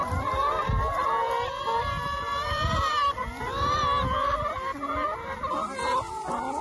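A flock of free-range hens clucking, many long, drawn-out calls overlapping.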